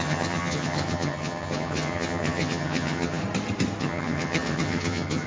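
Coin-operated speed-boat kiddie ride running: a steady low hum with a rapid, irregular clatter of clicks from its mechanism.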